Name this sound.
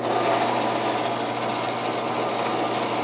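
drill press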